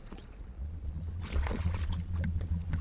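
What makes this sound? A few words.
wind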